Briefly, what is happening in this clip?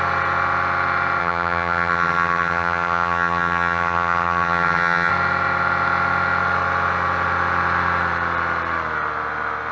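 Paramotor engine and propeller running at full power through take-off and climb, a loud steady drone.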